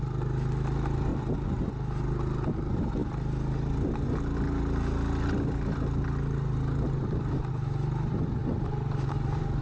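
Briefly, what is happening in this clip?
Motorcycle engine running steadily at low revs on a rough, rocky trail, with frequent knocks and rattles from the bike jolting over the stones.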